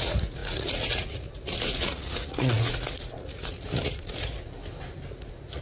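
Chocolate packaging crinkling as it is handled close to the phone's microphone, in several bursts that die down in the last second or so. Two brief low sounds stand out, the louder about two and a half seconds in.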